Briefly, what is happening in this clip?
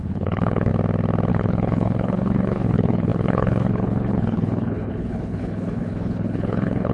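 Honda Africa Twin 1100 DCT's parallel-twin engine running under way, its note stepping up and down several times as the dual-clutch gearbox changes gear.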